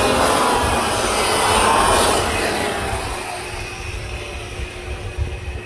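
Electric polisher whirring against a plastic headlight lens, its pitch wavering under hand pressure, then falling away after about two and a half seconds as it is shut off and spins down.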